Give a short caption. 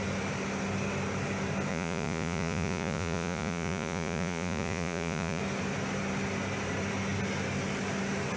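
Paint spray booth's ventilation fans running: a steady low hum under an even rush of air, unchanged throughout.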